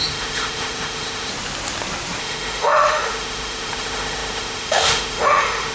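A dog barking three times: one bark about three seconds in, then a sharp, louder bark near five seconds followed at once by a third.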